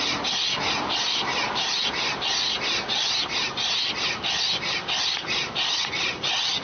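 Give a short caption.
Hand pump inflating an inflatable stand-up paddleboard.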